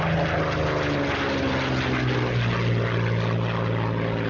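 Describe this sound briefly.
Propeller aircraft engine running steadily.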